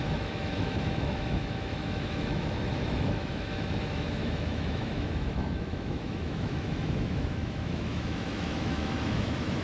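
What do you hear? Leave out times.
Passenger ferry under way: a steady low drone of the engines and the rush of wind and water, with faint thin whining tones coming and going above it.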